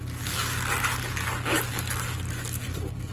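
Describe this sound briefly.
Kitchen tap running into a stainless steel sink while a plastic container is rinsed under the stream, with light handling sounds.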